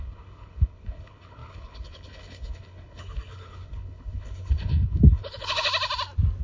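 Young goat bleating: one loud, wavering bleat about two-thirds of the way in, then a shorter call near the end, with fainter calls before.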